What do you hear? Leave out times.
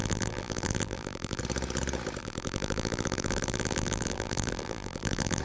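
H75 four-cylinder spark-ignition model engine running on Everclear alcohol through a vaporizer carburetor, just after being started with a drill. It fires rapidly and steadily, its speed wavering a little up and down.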